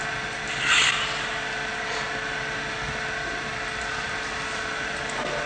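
Steady hiss and hum of an old camcorder recording, with one short, louder rustling noise about half a second in.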